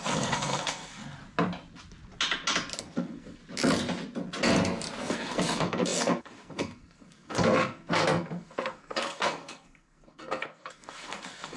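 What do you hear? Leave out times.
Hand-tool work on a side-by-side's rear bodywork: irregular clicks, knocks and clatter as the bolts holding the plastic rear cover are undone and the cover is worked free.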